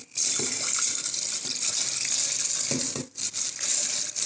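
Wet soaked rice and fenugreek seeds sliding from a steel bowl into a steel mixer-grinder jar, a steady gritty hiss of grains on metal that breaks off briefly a little after three seconds in and then resumes.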